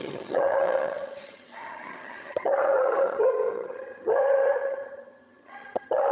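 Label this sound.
dog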